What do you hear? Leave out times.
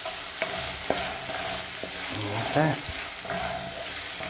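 Minced meat, onion and rice mixture sizzling steadily in oil in a nonstick frying pan over low heat, stirred with a wooden spatula that scrapes and knocks against the pan now and then.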